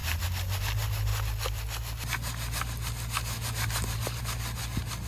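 Soil being sifted through a wooden-framed screen sieve shaken back and forth in a fast, even rhythm: sediment rasping over the mesh, with occasional sharp clicks of grit. A steady low rumble runs underneath.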